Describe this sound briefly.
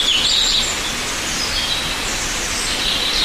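Many small birds chirping and twittering faintly, a continuous overlapping chorus of short high calls over a light background hiss.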